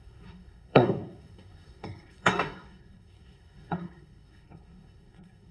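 Four separate metal knocks and clinks from the cast-iron Grundfos NBS pump housing and cover as they are handled during dismantling. The loudest comes near the middle and rings briefly.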